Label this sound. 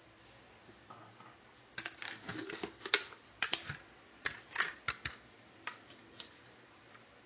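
kitchen containers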